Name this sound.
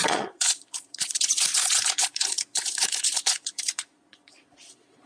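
card wrapper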